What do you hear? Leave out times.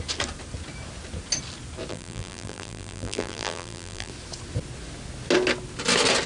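Handling noises: clothing rustling and objects being moved about, with scattered light clicks.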